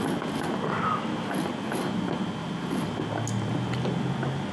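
Soldering iron tip being wiped in a brass-wool tip cleaner while it is re-tinned, giving scattered light scratchy clicks that stop after about three and a half seconds. A faint low hum comes in near the end.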